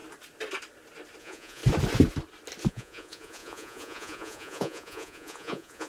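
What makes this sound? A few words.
TV mount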